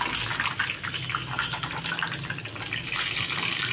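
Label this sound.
frying fish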